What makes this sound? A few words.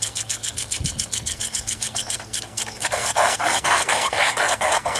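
lawn sprinkler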